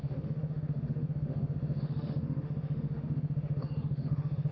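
Vespa LXV 150 scooter's single-cylinder four-stroke engine running steadily at low speed, an even low pulse, as the scooter rolls slowly along a rough path.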